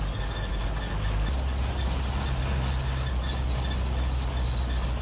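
A 1990s Mitsubishi diesel bus engine running under way, heard from inside the cabin with road noise, a steady low drone whose pitch shifts about one and a half seconds in.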